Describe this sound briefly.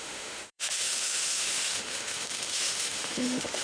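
Steady rush of a forest stream with a few light clicks.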